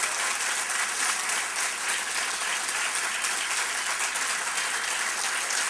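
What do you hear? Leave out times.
Large crowd applauding steadily.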